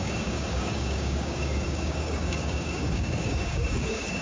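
Jet airliner engine noise on the airport apron: a steady high whine over a continuous rumble.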